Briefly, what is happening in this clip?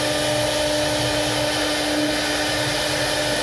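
CNC router spindle running with a steady whine as its bit carves a relief into a wooden panel.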